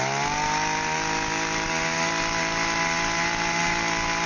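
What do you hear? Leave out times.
Small two-stroke engine of a used Japanese brush cutter being test-run.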